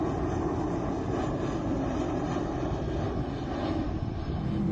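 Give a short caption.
Aircraft engines at an airport.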